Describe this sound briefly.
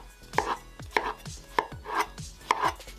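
Chef's knife slicing a peeled cantaloupe on a plastic cutting board, each stroke ending in a short knock on the board.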